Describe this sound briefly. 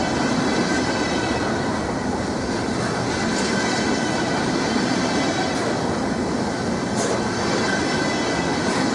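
Freight train flatcars loaded with wind turbine blades rolling past close by: a steady rumble of steel wheels on rail, with a thin, steady wheel squeal and a few sharp clicks.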